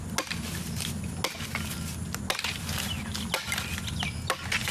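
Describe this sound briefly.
A heavy steel knife forged from a disc-plough blade chopping into a wooden stick on a log.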